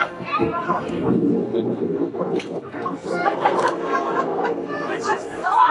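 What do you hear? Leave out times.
Boat passengers chattering and exclaiming over one another, several voices at once whose pitch rises and falls excitedly.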